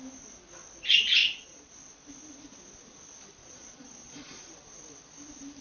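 A budgerigar gives one short, loud chirp about half a second in, in two quick parts.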